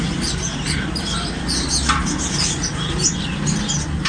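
Many short, high chirps from caged birds, scattered irregularly, over a steady low hum.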